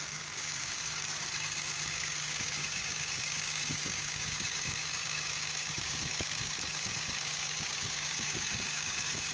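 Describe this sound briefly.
BMW M20B20 2.0-litre inline-six idling steadily, breathing through an open mesh sport air filter on its carburettor.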